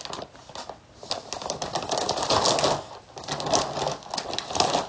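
Plastic snack packaging crinkling and rustling in the hands as a small wrapped pack is handled from a large bag of coconut rolls: spells of quick dense crackles with short pauses between them.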